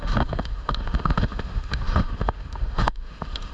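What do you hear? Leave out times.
Loose GoPro mount on a mountain bike's handlebars rattling and knocking rapidly and without let-up as the bike rolls down a bumpy dirt trail, over a steady low rumble of tyres on dirt.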